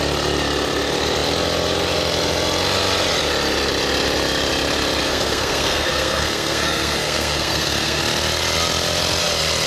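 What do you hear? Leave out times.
Small two-stroke engines of motorized backpack sprayers running steadily while spraying insecticide mist.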